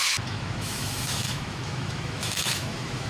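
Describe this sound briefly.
An angle grinder runs.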